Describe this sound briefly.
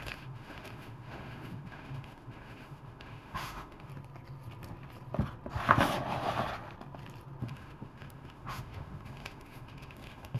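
Hands crumbling and crushing crispy chunks of gym chalk and cornstarch: irregular dry crunches and crackles.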